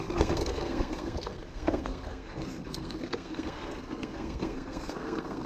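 Orbea Alma hardtail mountain bike rolling over a rocky trail: a steady rumble of tyres on rock and dirt, with scattered knocks and rattles from the bike jolting over stones.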